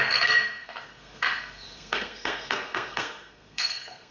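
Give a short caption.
Metal spoon knocking against a stand mixer's bowl and wire whisk to shake off a spoonful of butter.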